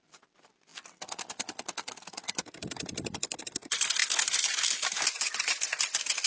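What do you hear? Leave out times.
A hoe chipping into a dry clay bank, its strikes coming as a fast, even clatter of ticks.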